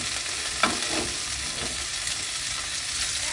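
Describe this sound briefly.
Fish pieces shallow-frying in hot oil in a black pan, sizzling steadily.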